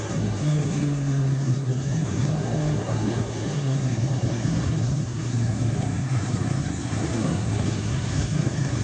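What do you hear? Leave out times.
Several speedway motorcycles racing on a dirt track, their engines revving up and down in pitch again and again as they accelerate and back off.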